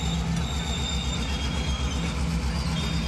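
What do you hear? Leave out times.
Lancaster & Chester diesel locomotive running with a steady low drone as it pulls a few covered hopper cars slowly along the track. Thin, high-pitched squeals from the steel wheels on the rails come and go.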